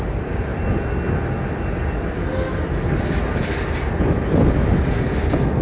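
Distant low rumble of a Union Pacific freight train's diesel locomotive running away up the line, with faint steady engine tones. About four and a half seconds in, wind gusts on the microphone.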